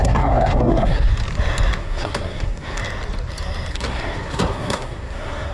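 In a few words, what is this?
bicycle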